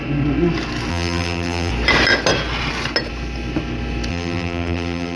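Dishes and utensils clinking as food is handled, with a quick cluster of clicks about one and a half seconds in and one more a second later, over a steady low hum.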